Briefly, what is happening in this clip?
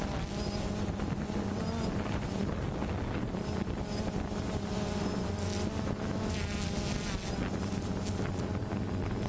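DJI Phantom 2 quadcopter's four electric motors and propellers buzzing in flight, heard close up from its onboard camera.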